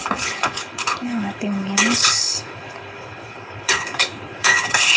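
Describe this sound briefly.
A slotted stainless steel spatula stirring minced pork and eggplant in a stainless steel frying pan.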